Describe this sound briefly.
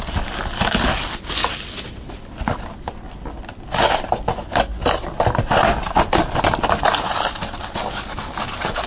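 Foil trading-card pack wrappers crinkling and tearing as packs are opened by hand, in several separate bursts.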